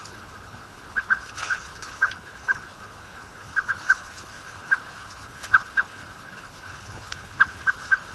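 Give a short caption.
Blackbird calling.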